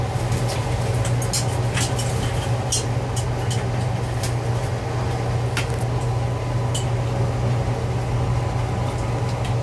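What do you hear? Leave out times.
A machine's steady low hum, with scattered light clicks, taps and flutters of pet macaws moving about their perches and flapping their wings in a steel water bowl as they bathe.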